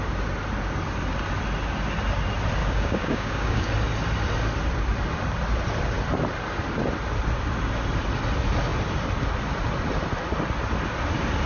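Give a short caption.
Steady road noise inside a moving car.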